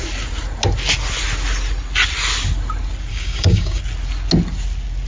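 Three sharp knocks a few seconds apart over a low steady rumble: storage hatch lids and gear being handled on the boat's carpeted deck.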